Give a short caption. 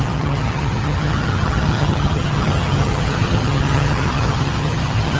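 Road traffic noise: a steady hum of passing cars and other vehicles.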